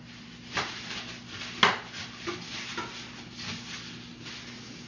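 Intermittent clatter of hard objects being handled out of view: short, sharp knocks and rattles, the loudest about two seconds in, over a faint steady hum.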